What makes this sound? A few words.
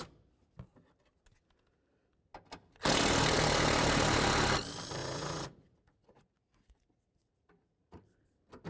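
power tool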